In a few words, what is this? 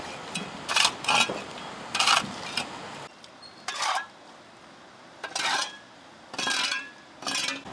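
shovel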